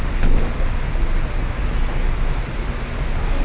Minquan E. Rd., Taipei City - Traffic Sound
Night walk in the road, Traffic Sound
Please turn up the volume
Binaural recordings, Zoom H4n+ Soundman OKM II